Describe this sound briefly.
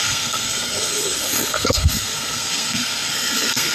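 Knocks and thumps of someone scrambling over rocks while handling the phone, with a steady hiss behind them.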